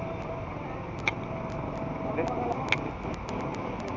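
Steady low rumble of passing street traffic, with faint voices in the background and scattered light clicks.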